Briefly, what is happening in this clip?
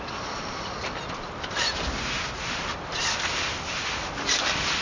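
A rag rubbing over the bare sheet-metal walls of a trailer interior, wiping the surface down to prep it for epoxy primer.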